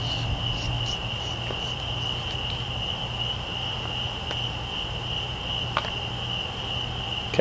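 Crickets trilling in one continuous high-pitched note, with a low steady hum underneath.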